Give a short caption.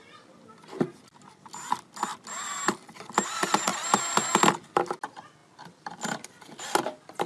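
Cordless drill-driver running in several short bursts as it drives screws through small metal hardware into wood.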